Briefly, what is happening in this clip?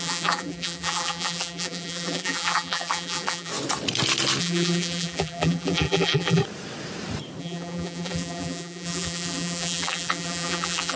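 Repeated clinks, knocks and scrapes of cookware, including a ladle stirring dried chillies in a metal wok.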